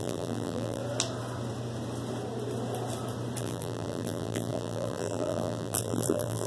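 Light rustling and scattered small clicks of a cat playing with a feather wand toy on carpet, with a few sharper clicks in the last couple of seconds as the cat leaps at the toy, over a steady low hum.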